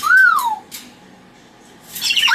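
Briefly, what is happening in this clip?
A cockatoo calling.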